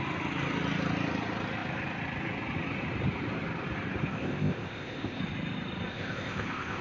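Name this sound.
scooter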